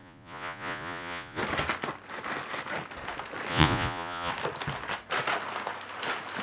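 Plastic mailer wrapping and cardboard packaging crinkling and rustling as they are torn and pulled apart, with a sharper knock about halfway through and another near the end.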